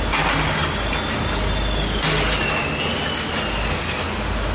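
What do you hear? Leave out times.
Excavator demolishing a two-storey building.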